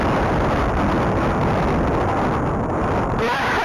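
Strong blizzard wind buffeting a head-mounted camera's microphone: a steady, loud rumble of wind noise.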